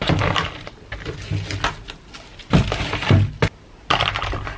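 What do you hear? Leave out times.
Groceries being unpacked and set down on a counter: plastic tubs and packaging knocking against the surface and crinkling, in irregular clunks and rustles with a few heavier thuds.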